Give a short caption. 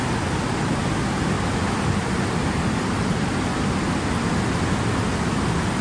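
Fast mountain river rushing over boulders in white-water rapids: a steady, unbroken rush of water.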